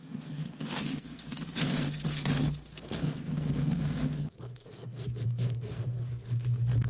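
Snowshoe footsteps crunching in snow over a steady low engine-like drone that drops in pitch about four and a half seconds in.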